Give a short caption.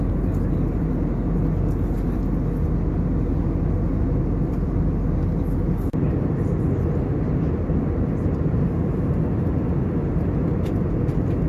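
Steady cabin drone of an Airbus A321neo in cruise: engine and airflow noise heard from inside the cabin, even and low-pitched throughout.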